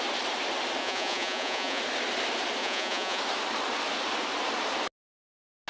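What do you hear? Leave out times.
Heavy rain falling steadily, a dense even hiss.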